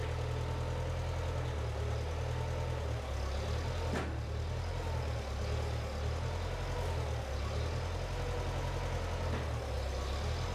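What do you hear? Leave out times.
Farmall 504 tractor engine running steadily while its front loader is worked, a loud low drone with a whine over it that wavers up and down in pitch.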